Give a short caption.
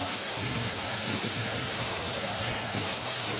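Heavy rain falling steadily on leaves and the ground, a dense even hiss, with a few low rumbles now and then.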